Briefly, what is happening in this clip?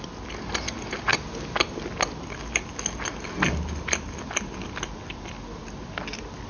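Close-miked mouth sounds of a person chewing food.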